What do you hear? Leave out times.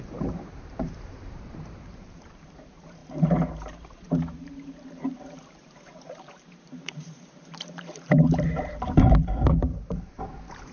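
Canoe paddles dipping and pulling through calm lake water.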